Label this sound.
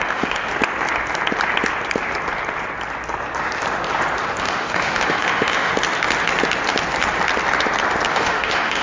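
applause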